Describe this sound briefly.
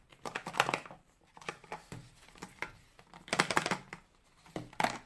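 Thin clear plastic bottle-shaped container crinkling and crackling as hands turn it over, with the dolls packed inside shifting against the plastic.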